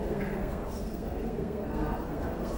bochum, schauspielhaus, kassenfoyer
first theatre foyer with the cashpoint.
recorded june 23rd, 2008 before the evening show.
project: "hasenbrot - a private sound diary"
Bochum, Germany